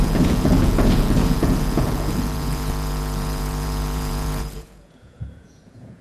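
Steady electrical mains hum through the chamber's microphone system, under irregular rustling and knocks of movement near the podium, busiest in the first two seconds. The sound cuts off abruptly a little before the end, leaving only faint knocks.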